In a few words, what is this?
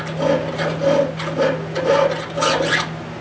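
file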